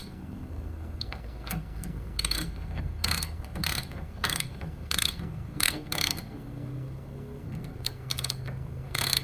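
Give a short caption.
Hand socket ratchet clicking as the hydraulic belly pump's mounting bolts are run in and tightened.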